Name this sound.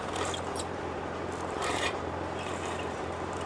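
tractor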